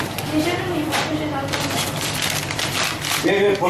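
Paper bag rustling and crisp pastries being handled as they are picked off a baking tray: a cluster of short crackling rustles a little after the middle. Voices talk over it, with a steady low hum underneath.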